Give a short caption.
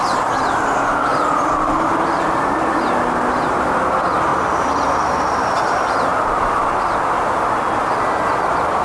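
Emergency vehicle siren wailing in the distance.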